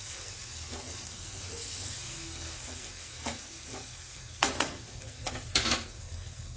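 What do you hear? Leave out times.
Wet tomato and green chilli paste sizzling as it hits hot oil and masala in a frying pan, while a slotted spatula scrapes and knocks against the pan, stirring it in.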